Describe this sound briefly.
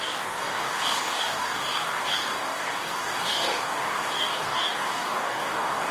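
Small birds chirping in quick runs of short, high notes over a steady background hum of outdoor ambience.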